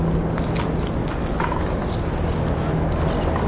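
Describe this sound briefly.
Light footsteps on a concrete walkway, a scatter of short, irregular clicks over a steady low hum.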